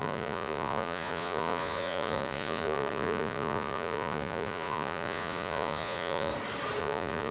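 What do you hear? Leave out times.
Kempton's giant triple-expansion steam pumping engine running in steam: a steady mechanical rumble and clatter.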